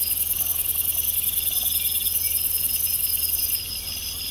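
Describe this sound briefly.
Night insects such as crickets chirping in steady repeating high trills.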